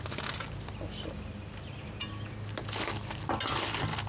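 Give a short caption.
Crunching of gravel underfoot as a person shifts and crouches, with small metallic clinks of a lug wrench being picked up and fitted onto a car wheel's lug nuts. The crunches come in irregular bursts.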